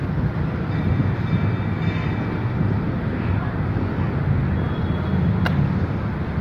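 Steady low rumble of city traffic, with a single sharp knock a little over five and a half seconds in.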